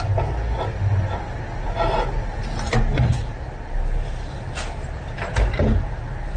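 Wires and plastic connectors being handled on a wheelchair electric drive unit: scattered clicks and knocks against the frame, over a low steady rumble, the loudest a knock near the end.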